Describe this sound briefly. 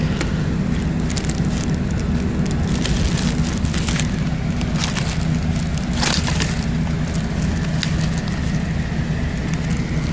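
Clear plastic packaging crinkling and rustling as it is handled.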